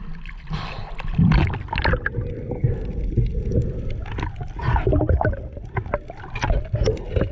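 Water lapping around a camera at the sea surface, then a loud splash as the diver ducks under. After that come muffled underwater sounds: many short clicks and knocks.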